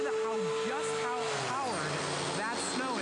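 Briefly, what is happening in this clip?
Earthwise 12-amp corded electric snow shovel running as it clears heavy snow. The motor's pitch sags and climbs back again and again as it pushes into the snow and throws it.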